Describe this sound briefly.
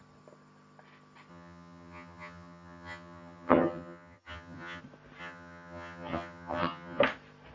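Scattered knocks and clacks of small wooden pieces handled and set down on a wooden workbench, over a steady low hum.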